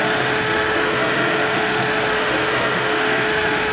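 Barrel-mirror scanner club light running under power: its motors turn the mirror barrel with a steady whirring hum.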